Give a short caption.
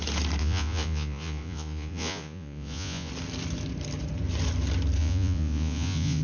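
A thin plastic shopping bag and the plastic snack wrappers inside it, rustling and crinkling irregularly as packets are handled and moved about.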